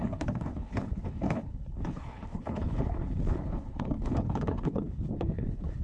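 Strong wind buffeting the microphone, with choppy water splashing and slapping against a plastic kayak hull.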